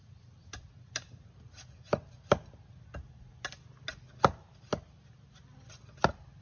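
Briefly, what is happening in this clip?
Machete blade chopping and shaving at a thin upright pole: a string of about a dozen sharp, hard knocks at an irregular pace.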